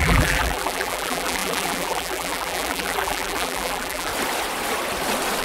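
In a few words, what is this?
fountain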